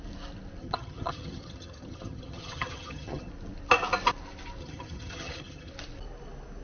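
Plastic cling wrap rustling and crinkling as a rice-and-luncheon-meat musubi is pressed in the can used as its mould, lifted out and unwrapped. A cluster of sharper crackles comes about three and a half seconds in.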